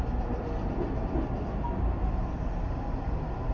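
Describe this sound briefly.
Toei Mita Line 6500-series electric train braking toward a stop: the traction motor whine falls steadily in pitch and fades as the train slows, over a steady rumble of wheels on rail, heard from inside the rear cab.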